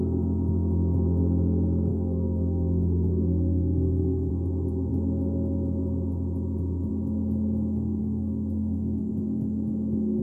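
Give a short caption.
A gong resonating in a dense, sustained wash of many overlapping low tones that slowly swell and ebb.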